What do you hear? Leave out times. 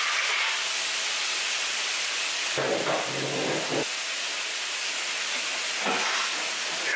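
Slices of pork belly sizzling on a griddle, a steady hiss, with a few short louder noises over it.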